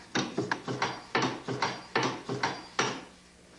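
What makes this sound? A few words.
Stirling engine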